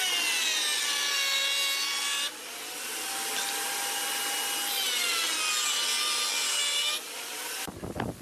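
Table-mounted electric router whining as wooden strips are fed past the bit, with two heavier cutting passes in which the motor's pitch sags under load and then recovers. Near the end the sound cuts abruptly to a rough scratchy noise.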